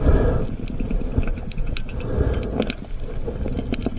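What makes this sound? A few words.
water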